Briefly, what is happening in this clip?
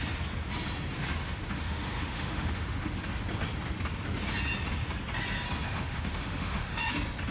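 Kiamichi Railroad freight cars rolling past: a steady rumble of wheels on rail, with short high wheel squeals a few times.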